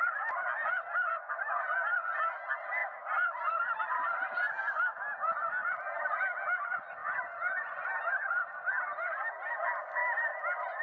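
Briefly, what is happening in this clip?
A large flock of waterfowl calling overhead.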